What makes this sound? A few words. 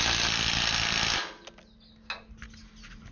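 impact wrench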